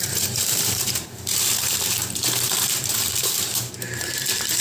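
Aluminium foil crinkling and crackling as it is folded over and wrapped shut, with a couple of short pauses.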